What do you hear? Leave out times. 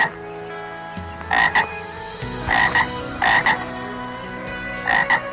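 A frog calling.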